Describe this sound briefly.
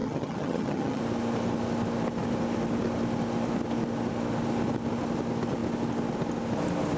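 Jet boat engine running at speed, a loud steady drone with a rush of wind and water over it.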